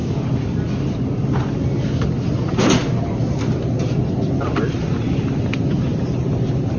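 Wire shopping cart rolling and rattling over a hard store floor, with a sharp clank about two and a half seconds in.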